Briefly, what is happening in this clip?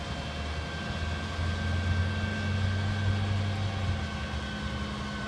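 A Peterbilt 310 garbage truck with a Heil Formula 5000 rear loader runs with a steady engine drone and a whine from its hydraulics while blue recycling carts are lifted on the tipper.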